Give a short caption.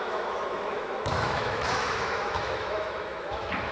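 Football being kicked and bouncing on a wooden sports-hall floor, several sharp thuds echoing in the large hall.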